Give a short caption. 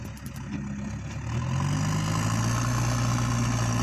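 Engine idling steadily.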